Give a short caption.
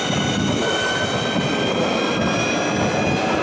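Class 465 Networker electric multiple unit pulling away: the traction motors whine in several tones that climb slowly in pitch as it gathers speed, over the rumble of the wheels on the rails.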